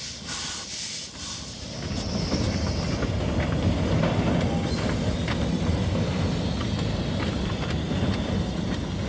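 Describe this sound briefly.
Narrow-gauge steam locomotive shunting wagons: a loud steam hiss with rhythmic exhaust chuffs as it works.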